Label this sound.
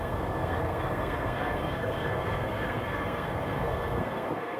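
diesel locomotive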